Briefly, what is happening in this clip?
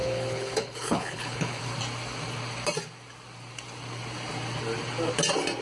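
Spatula stirring and tossing glass noodles, minced pork and vegetables in a stainless steel frying pan, with a soft sizzle. Scattered sharp clicks come where the utensil knocks and scrapes against the pan.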